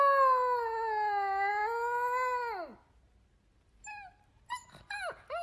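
Husky-type puppy howling: one long "awoo" of about three seconds that sags slightly in pitch and falls away at the end. After a short pause come a few brief high calls, then another howl begins near the end.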